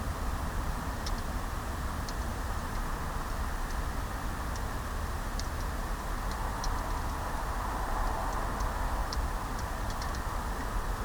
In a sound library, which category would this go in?
Soundscapes > Nature